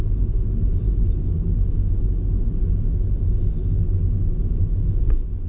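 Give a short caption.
Steady low rumble of a car driving slowly, heard from inside the cabin: engine and tyre noise on the road. There are a few faint knocks along the way.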